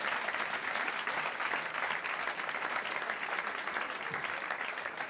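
Theatre audience applauding steadily: dense, even clapping from many hands.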